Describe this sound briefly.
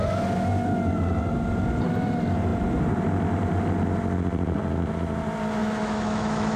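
Brushless motors and propellers of an iFlight DC5 FPV quadcopter whining as the throttle is worked.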